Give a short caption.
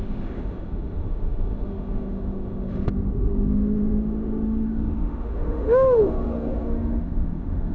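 Sport motorcycle engine running steadily while riding, under a low rumble of wind on the microphone.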